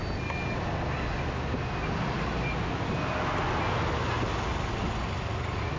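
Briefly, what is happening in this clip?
Riding a Yamaha 125 cc scooter at low city speed: a steady rush of wind on the microphone over the scooter's running engine and the surrounding traffic.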